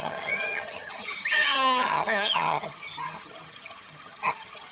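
Proboscis monkey calling: a short arched squeak about half a second in, then a long, wavering pitched call from about one and a half to three seconds, followed by a single sharp click near the end.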